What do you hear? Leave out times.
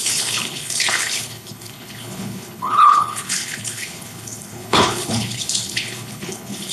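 Tap water running into a sink while a small kitten is washed under it.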